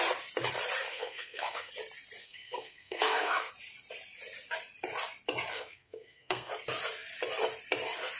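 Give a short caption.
Metal spatula scraping and stirring a thick spice paste around a metal kadai in irregular strokes, a few of them louder. This is the masala being fried down in oil.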